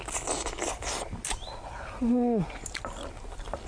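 Mouth sounds of someone eating seafood noodle soup: a slurp of noodles at the start, then small wet chewing clicks. About two seconds in comes a brief voice-like hum that falls in pitch, the loudest sound.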